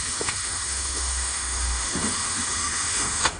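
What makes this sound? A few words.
hose spray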